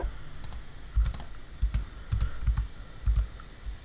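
Computer keyboard keys and mouse buttons being pressed: a dozen or so short, irregular clicks and taps.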